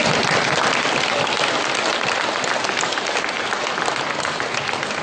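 Crowd of spectators applauding, many hands clapping densely, slowly dying down.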